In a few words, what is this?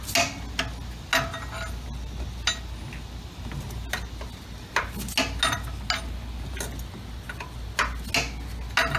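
hand tools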